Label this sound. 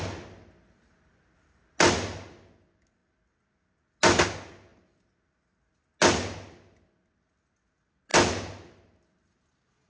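rifle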